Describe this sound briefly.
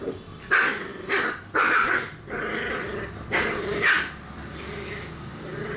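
Two small dogs fighting.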